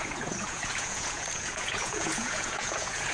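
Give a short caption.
Gentle water lapping and trickling around a person wading in shallow water, with scattered light ticks and a faint steady high-pitched hum.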